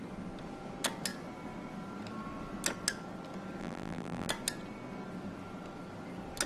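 Sharp mechanical clicks from the push buttons of a homemade start/stop box and its 24 VDC double-pole double-throw relay latching and unlatching: four pairs of clicks, each pair two quick clicks a fraction of a second apart, spread over about six seconds, over a steady low hum.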